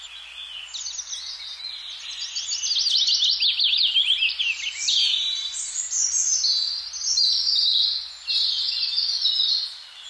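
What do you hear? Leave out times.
Birds chirping and singing, many overlapping calls and quick trills that come and go in waves, over a faint hiss.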